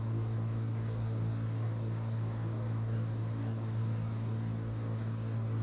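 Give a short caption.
Engine and propeller of a single-engine light aircraft, heard from inside the cockpit, running with a steady drone in flight.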